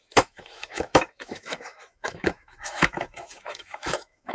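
A cardboard carton holding a non-stick dosa tawa being handled and opened, with a run of sharp knocks and scrapes from the cardboard and the pan inside, a few of them loud.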